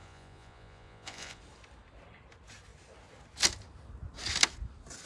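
Two sharp wet slaps about a second apart as a whole raw sturgeon is handled on an aluminium baking tray, followed by a short swish near the end.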